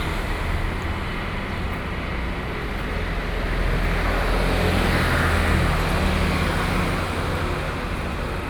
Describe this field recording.
Traffic Sound, Walking in the alley